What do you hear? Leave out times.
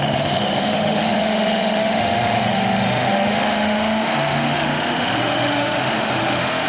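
Supercharged pulling truck's engine at full throttle during a pull.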